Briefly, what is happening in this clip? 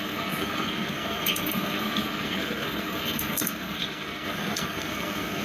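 Drill press running steadily as a twist bit bores through a black plate, throwing off curled swarf. A few sharp clicks stand out.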